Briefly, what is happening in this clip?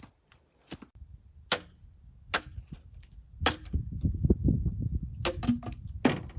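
Machete chopping wood.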